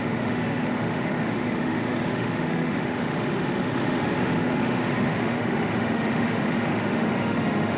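Snowmobile engine running at a steady cruise, its drone mixed with track and wind noise.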